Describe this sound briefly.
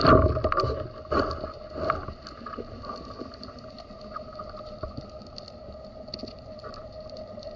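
Underwater sound through a camera housing: a steady droning hum with a few fixed pitches over fine crackling clicks.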